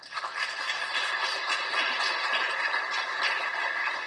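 Audience applauding: a dense, even patter of many hand claps.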